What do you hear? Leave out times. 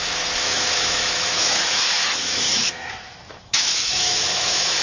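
Pressure washer spraying a jet of water to rinse shampoo foam off a car body: a loud, steady hiss of spray over the washer's motor and pump humming underneath.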